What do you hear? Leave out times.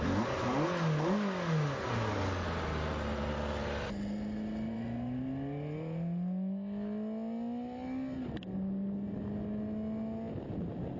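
Bimota YB8's inline-four engine accelerating hard on the road, its revs climbing and dropping through several gear changes before cutting off suddenly. After a moment of silence, a Honda CBR600 F2's inline-four engine runs steadily at low revs.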